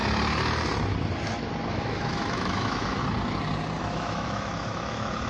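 Small engine of a three-wheeled mototaxi (auto-rickshaw) running as it drives past and away. It is loudest about a second in and then slowly fades.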